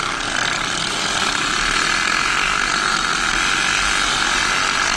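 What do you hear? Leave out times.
Racing go-kart engine running hard at speed, heard close up from the kart's onboard camera, with the engines of other karts racing nearby. The sound is loud and steady, with its pitch shifting a little now and then through the turns.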